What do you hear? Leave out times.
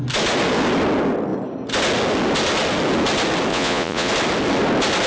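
M60 belt-fed 7.62×51mm NATO machine gun firing full-auto in long sustained bursts, broken by a few short pauses, with the echo of an indoor range.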